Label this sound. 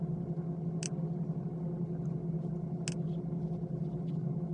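hum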